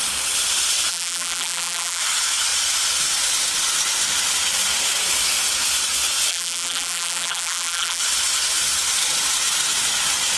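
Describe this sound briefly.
1930 Bing tinplate electric table-railway locomotive running around its tin track.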